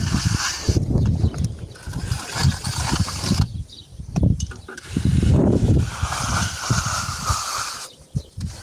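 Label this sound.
trowel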